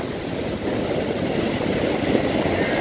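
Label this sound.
surf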